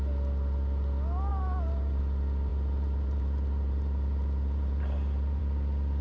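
Cummins ISM diesel of a 2000 Freightliner FLD 112 single-axle semi running steadily at highway speed, heard from inside the cab as a loud, even low drone.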